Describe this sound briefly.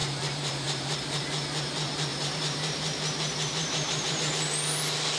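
Turbocharged 640-cubic-inch diesel of a John Deere pro farm pulling tractor under full throttle during a pull. The engine note pulses as it builds.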